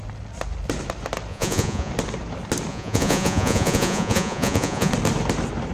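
Fireworks display: a string of sharp bangs from bursting shells, then a dense run of crackling from about two and a half seconds in that eases off near the end.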